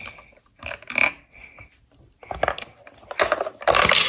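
Play-Doh hair salon playset worked by hand, the figure pressed down into its plastic chair to push clay hair out through the head: scattered plastic clicks and knocks, then a louder rasping noise about three and a half seconds in.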